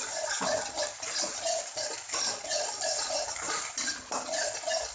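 A metal spatula scrapes and clacks against a steel wok, stirring and breaking up eggs frying in hot oil, with now and then a sharper clack. A steady sizzle of the frying egg runs underneath.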